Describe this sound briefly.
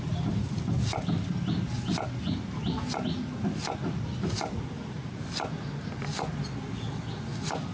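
Cleaver coming down on a thick round wooden chopping board while slicing an onion.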